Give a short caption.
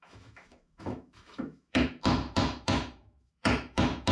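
Hammer striking a grommet-setting punch to set a stainless steel grommet in sailcloth. First come a few single blows.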